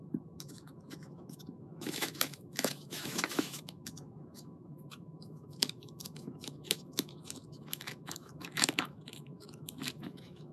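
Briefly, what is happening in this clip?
Plastic mailer bag being torn open and handled.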